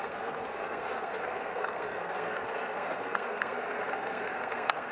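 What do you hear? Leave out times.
Steady rushing road and wind noise from a bicycle being ridden along a road, heard through the bike-mounted camera's microphone.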